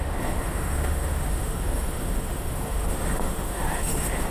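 Wind rumbling on the microphone and tyre noise from a bicycle being ridden along a road, steady throughout, with one sharp click about three and a half seconds in.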